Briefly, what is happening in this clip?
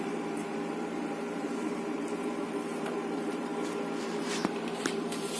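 Steady hum in a small room.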